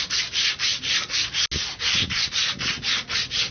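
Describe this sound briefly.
An electric angle grinder with an abrasive disc sands a wooden axe handle: a steady whine over a hiss of abrasion.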